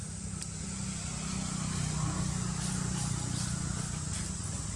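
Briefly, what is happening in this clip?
A motor vehicle passing.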